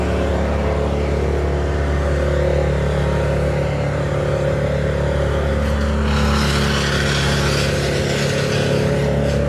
Sound effects > Other mechanisms, engines, machines
woodchipper in use . about 5 minutes processing medium sized brush, branches, small logs. recorded with iphone app.
logging, machinery, MOTOR, woodchipper